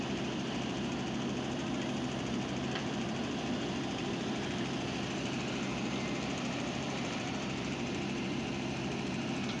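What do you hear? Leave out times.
JCB backhoe loader's diesel engine running steadily while the backhoe arm digs.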